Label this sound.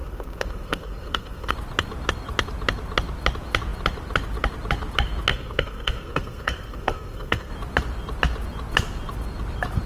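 batoning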